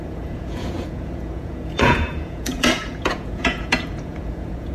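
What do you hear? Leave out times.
Metal ladle clinking and scraping against a pressure cooker pot, with broth dripping and splashing, as fat is skimmed off beef bone broth. The clinks come irregularly.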